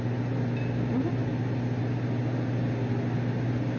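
A steady low mechanical hum, unchanging in level.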